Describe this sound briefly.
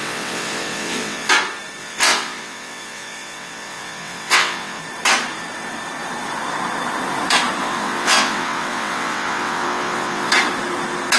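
Two-post hydraulic car lift rising under a separate hydraulic pump that runs steadily.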